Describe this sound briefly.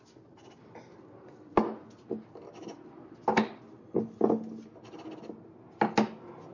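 Thick wooden branch pieces handled on a wooden workbench: irregular sharp knocks as they are set down and shifted, with soft scraping of a pen and ruler on the wood between them.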